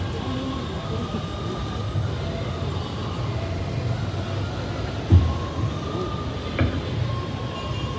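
Steady low rumble of city background noise with faint murmuring voices, broken by a sharp thump about five and a half seconds in and a lighter knock a little later.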